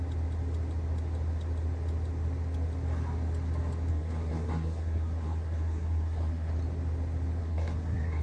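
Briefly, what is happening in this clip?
Diesel engine of a Case backhoe loader running steadily with a deep hum while the backhoe arm digs.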